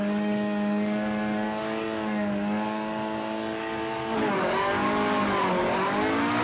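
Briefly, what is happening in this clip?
Rear-wheel-drive Ford Escort rally car's engine, heard from inside the cabin under hard driving.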